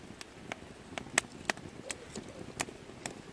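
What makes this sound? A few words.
water drips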